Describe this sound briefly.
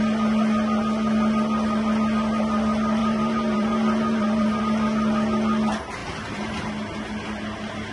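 GEDA Lift 250 construction ladder hoist running, its drive unit giving a loud, steady hum as the platform climbs the ladder rail.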